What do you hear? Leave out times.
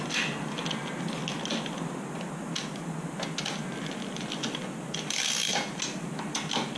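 Hand ratchet wrench clicking in short runs as the camshaft tower nuts on a Porsche 911 cylinder head are spun down by hand to take up the slack before torquing.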